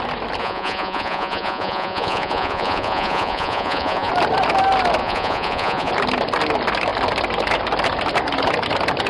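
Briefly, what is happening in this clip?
Crowd applauding at length, a dense, even clapping that holds steady throughout.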